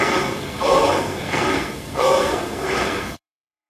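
A man breathing hard in heavy, gasping breaths, about five of them, one roughly every 0.7 s. He is winded after an exhausting leg-machine set. The sound cuts off suddenly a little over three seconds in.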